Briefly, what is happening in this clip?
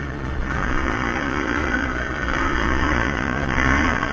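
ATV (four-wheeler) engine running and revving as it is ridden, its pitch rising and falling, with several sharp knocks and clatter along the way.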